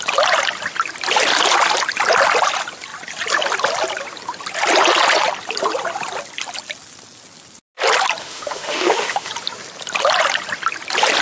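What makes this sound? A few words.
water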